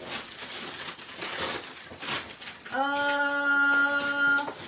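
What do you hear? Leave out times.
Gift wrapping paper being torn and crinkled by hand as a present is unwrapped, in short rustling tears.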